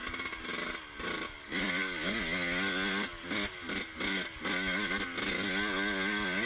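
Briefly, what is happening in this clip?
Yamaha YZ125's single-cylinder two-stroke engine revving hard while being ridden, its pitch climbing and dropping back over and over as the throttle is worked through the gears.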